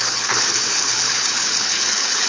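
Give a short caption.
Mahindra tractor's diesel engine running as it works its front loader, its speed rising and falling again and again. A steady high hiss lies under it.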